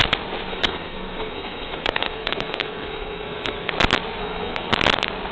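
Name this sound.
radio static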